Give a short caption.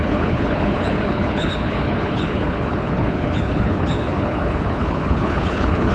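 Road traffic passing near the microphone.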